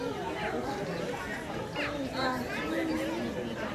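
Background chatter: several people talking over one another, with no words clear.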